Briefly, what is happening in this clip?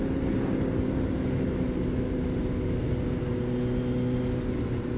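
Kawasaki Z900's inline-four engine running at a steady highway cruise.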